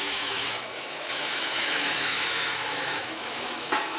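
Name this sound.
chop saw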